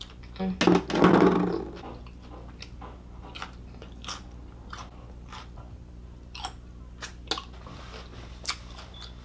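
Close-miked eating: chewing a crunchy hard-shell corn taco. A louder mouth sound comes about half a second in, then irregular sharp crunches and mouth clicks as she chews.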